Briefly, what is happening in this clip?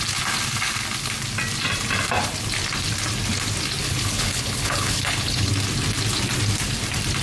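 Pork belly cubes sizzling in oil and sauce in a wok, with a few sharp clicks and scrapes from a spatula stirring them.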